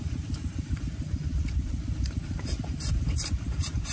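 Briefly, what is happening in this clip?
Wind rumbling on the microphone.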